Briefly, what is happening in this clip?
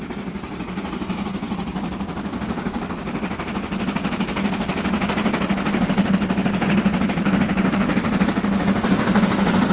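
Steam locomotive working a passenger train under steam as it approaches, its exhaust beats and running noise growing steadily louder as it nears.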